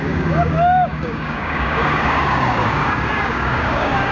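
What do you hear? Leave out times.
Modified car engines revving hard, their pitch climbing and falling again and again as the cars pull away.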